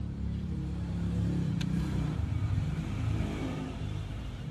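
A motor vehicle's engine going by, swelling to a peak and easing off, with a single sharp click about two seconds in.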